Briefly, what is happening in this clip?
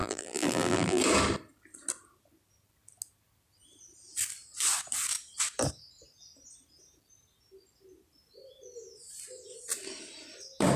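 Plastic blender and food processor parts being handled: irregular clicks, knocks and rustles in three short clusters.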